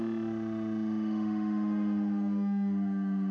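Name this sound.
siren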